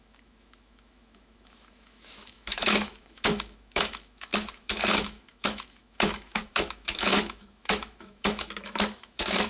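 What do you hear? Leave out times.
Computer keyboards and other computer hardware played as percussion: rhythmic clatter of keys and clicks in a steady groove.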